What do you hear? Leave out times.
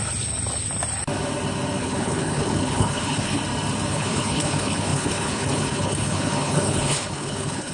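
Water trickling from a garden hose into a basin as greens are washed.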